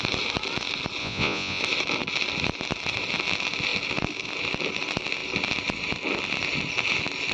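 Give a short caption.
Stick-welding (shielded metal arc) electrode arc crackling and sizzling continuously while laying a bead on a steel channel.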